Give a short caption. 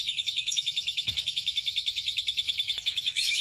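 Lovebird 'ngekek': one long, unbroken run of rapid, high chattering notes, with sharper chirps standing out above it now and then.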